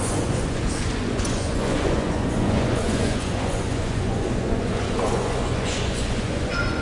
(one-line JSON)
{"title": "Tate Modern, London, UK - The Rothko Room, part of In The Studio, Tate Modern.", "date": "2018-03-26 10:20:00", "description": "The Rothko Room is usually quiet, but on this occasion there were a number of school groups coming in and out of the room.\nRecorded on a Zoom H5.", "latitude": "51.51", "longitude": "-0.10", "altitude": "5", "timezone": "Europe/London"}